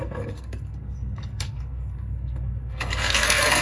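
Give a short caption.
Metal clinks and rattles of a hydraulic floor jack being let down and pulled out from under a scooter.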